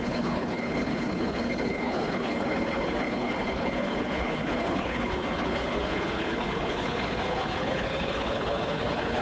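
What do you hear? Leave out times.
Metro trains running through an underground station: a steady rumble of wheels on rail.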